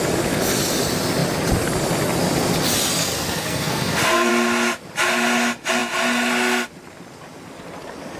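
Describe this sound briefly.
Live-steam 2-8-2 Mikado scale locomotive running with its train on the rails.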